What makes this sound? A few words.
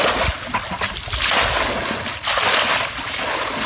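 bucket bailing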